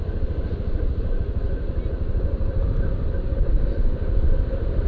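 Riding noise of a Honda Beat automatic scooter going down a steep mountain road: a steady low rumble of the engine, tyres and wind buffeting the microphone.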